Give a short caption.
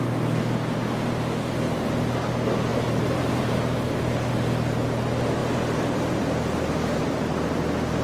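Boat engines running steadily under rushing, breaking surf.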